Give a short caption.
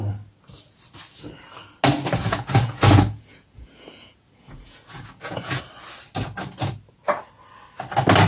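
Plastic paper trimmer set down on a desk and cardstock slid and lined up on it: a few sharp clacks and knocks among softer sliding and scraping paper sounds.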